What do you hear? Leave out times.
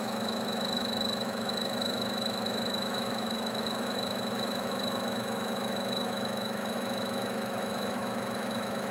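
Bridgeport milling machine running.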